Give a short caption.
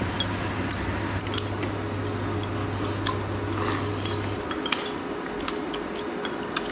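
Chopsticks clicking and tapping against porcelain bowls during a meal, many short scattered clinks.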